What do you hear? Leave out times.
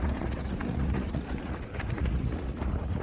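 Mountain bike (a 2015 Norco Range enduro bike) riding fast down a dirt trail: a steady rush of tyre noise and wind on the camera microphone, with a constant patter of small rattles and clicks from the bike over the bumpy ground.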